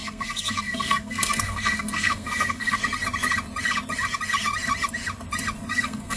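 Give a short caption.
Peregrine falcon chicks calling while the adult feeds them: a dense run of rapid, short repeated notes with clicking. Underneath is a steady low hum.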